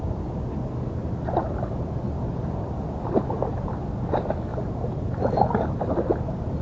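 Hooked fish splashing and thrashing at the water's surface several times, in short bursts near 1.5, 3.5, 4.5 and 5.5 seconds in, over a steady low background hum.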